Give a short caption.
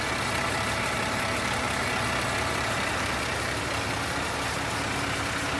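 Renault Kerax truck's diesel engine running at idle, heard up close at the open engine bay.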